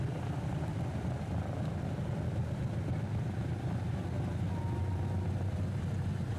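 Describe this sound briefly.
Boeing B-29 Superfortress taxiing and turning, its four Wright R-3350 radial engines and propellers running at taxi power: a loud, steady, deep drone.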